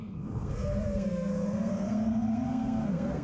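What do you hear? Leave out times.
FPV quadcopter's brushless motors and propellers whining, the pitch rising and falling with the throttle, heard from the onboard camera.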